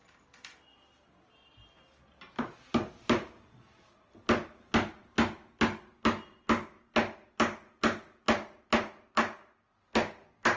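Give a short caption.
Hammer blows on the wooden side panel of a box bed, fixing the hydraulic lift's mounting bracket. Four blows come first.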